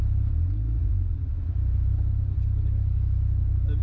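Caterham Super 7's engine idling with the car standing still, a loud, steady low rumble.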